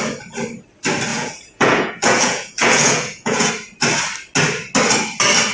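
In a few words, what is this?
spatula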